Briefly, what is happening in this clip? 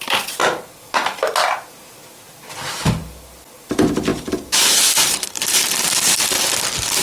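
A few short paper rustles as a small instruction booklet's pages are flipped.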